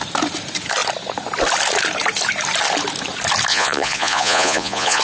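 Muddy water sloshing and splashing irregularly in a tub as a plastic toy mask is swished and scrubbed by hand.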